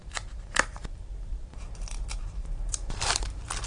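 A few sharp clicks of metal tweezers picking and pressing down paper number stickers, then paper sticker sheets rustling and sliding over one another.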